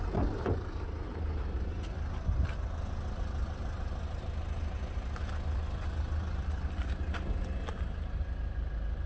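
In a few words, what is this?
car door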